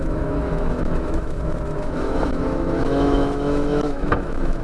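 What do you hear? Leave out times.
Race car engine heard from inside the cabin under a heavy, steady rumble. Its pitch climbs and falls off again several times as the car accelerates and slows through the corners.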